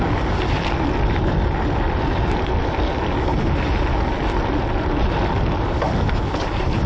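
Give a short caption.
Mountain bike riding a dirt trail: a steady rush of wind buffeting the action camera's microphone, mixed with tyre and bike noise, and a few sharp ticks and rattles.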